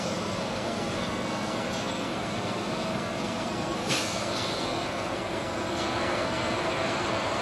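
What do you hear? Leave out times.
Diesel engine of a Volvo semi truck running steadily, heard from inside the cab as the truck drives slowly.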